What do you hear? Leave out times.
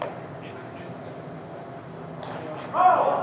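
Indistinct talking in a large hall.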